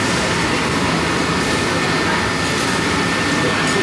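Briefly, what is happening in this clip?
Steady background din of a busy hawker centre: ventilation fans and the murmur of diners, with a faint steady high whine.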